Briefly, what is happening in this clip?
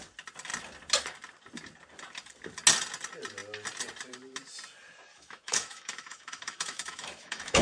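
Kittens playing with hard toys: a rapid, uneven clatter of clicks and rattles, as of a ball batted round a plastic track toy.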